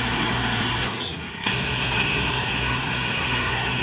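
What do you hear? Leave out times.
JCB 3DX backhoe loader's diesel engine running steadily as the machine works its front loader bucket, its pitch shifting slightly up and down.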